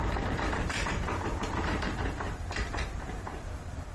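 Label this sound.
bow draw rig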